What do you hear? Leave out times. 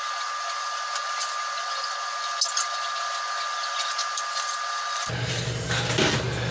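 Heavy breathing between weighted pull-up efforts, with two sharp clicks.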